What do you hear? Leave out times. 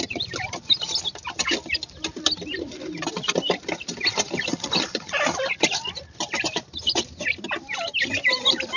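A group of young grey francolins cheeping and chirping over one another, with quick clicks of pecking and scratching at sand and grain.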